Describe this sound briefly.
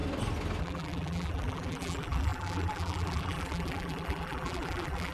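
Diesel engine of a Dongfeng Truong Giang dump truck running steadily as the truck drives slowly.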